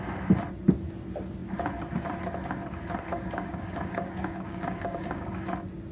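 Battery-powered Pounce cat toy's motor and gears running inside its round housing as it moves the feather wand between holes: a faint hum with a regular clicking about three times a second that stops near the end. Two soft knocks come in the first second.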